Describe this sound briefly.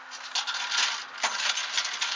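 Wind and road noise from the bed of a moving flatbed tow truck at highway speed, with a steady faint hum.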